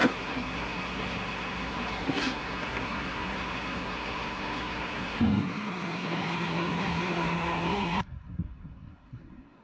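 Water running into a stainless steel kitchen sink during dishwashing, with a steady hum alongside and a couple of clinks of dishes. It cuts off abruptly about eight seconds in.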